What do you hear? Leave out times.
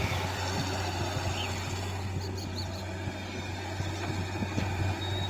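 Wheeled excavator's diesel engine running steadily as it digs sand and swings to load a truck.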